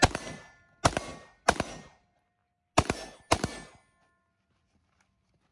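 Budget-built AR-15 rifle firing five shots in quick pairs, about half a second apart within each pair. Several shots are followed by a short metallic ring. The firing stops a little after the halfway point.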